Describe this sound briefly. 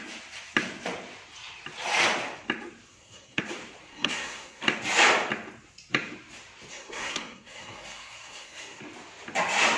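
Kitchen knife cutting against a wooden cutting board: irregular sharp taps, with several longer scraping strokes standing out.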